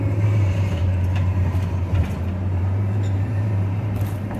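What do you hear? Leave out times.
Engine and road noise of a moving vehicle heard from inside its cab.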